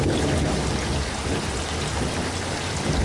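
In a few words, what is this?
water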